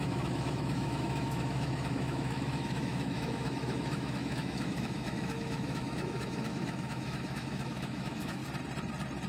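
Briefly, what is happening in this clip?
CC201 diesel-electric locomotive's engine running as it slowly hauls a train past at close range.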